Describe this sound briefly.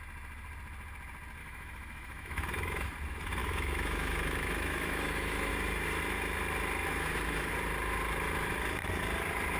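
Go-kart engine heard from on board.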